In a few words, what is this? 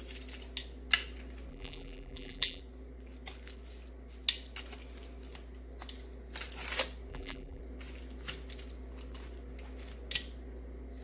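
kitchen tongs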